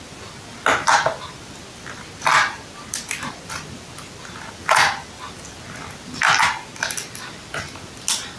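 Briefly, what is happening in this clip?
Glue-and-borax slime being kneaded and stretched by hand, giving irregular sticky clicks and pops, about half a dozen louder ones spread through with fainter ones between.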